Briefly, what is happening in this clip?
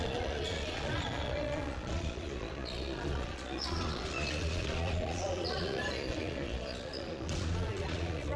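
Volleyballs being hit and slapping off a hardwood gym floor, several sharp impacts scattered throughout, over the chatter of many voices, all echoing in a large gymnasium.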